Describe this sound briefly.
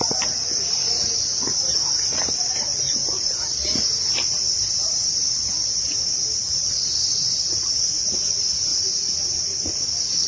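Insects chirring in one steady, high-pitched drone, with a few faint footsteps on a paved path.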